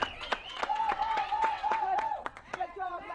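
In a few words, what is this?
bat hit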